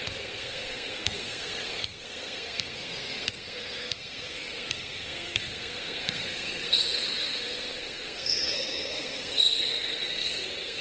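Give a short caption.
Indoor basketball game.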